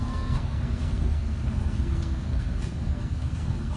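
Steady low rumble of a London bus driving along, heard from inside the passenger cabin, with a few faint clicks.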